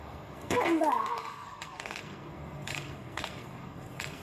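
Wooden longboard deck slapped down onto concrete with one sharp clack about a second in, followed by scattered lighter knocks and clicks from the board and its wheels.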